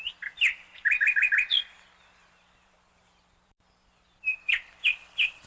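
A bird chirping in two short phrases about two and a half seconds apart. Each phrase is a few sharp chirps, then a quick run of four or five notes.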